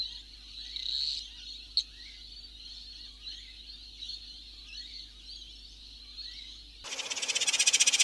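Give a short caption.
A nature soundtrack of small animals calling: a dense chorus of many short, high chirps.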